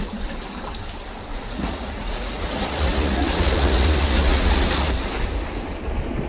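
Sea waves surging into a narrow gap between breakwater rocks, white water rushing and splashing over the rocks. The rush builds from about a third of the way in and is loudest past the middle.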